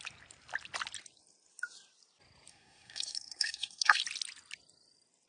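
Hands splashing and rubbing in shallow stream water, with water dripping, in two spells of splashing; the second, about two and a half seconds in, is louder.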